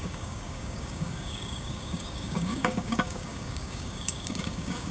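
Clay cooking pot's lid knocking against the pot's rim a few times, about three seconds in, with a brief ceramic ring, as it is worked loose and lifted. Short high chirps sound in the background.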